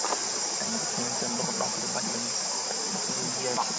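Steady high-pitched drone of insects, cicadas or crickets, outdoors. Two short sharp clicks come near the end.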